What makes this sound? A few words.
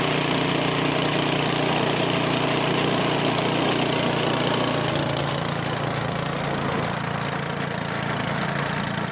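snowblower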